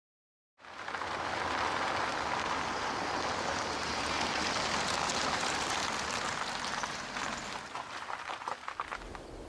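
A steady rushing hiss starts suddenly about half a second in, with a few sharp clicks near the end of it. It then drops to a quieter hiss with a low rumble underneath.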